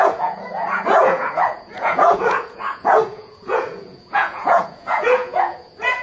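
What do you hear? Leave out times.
Dogs barking: a few single barks.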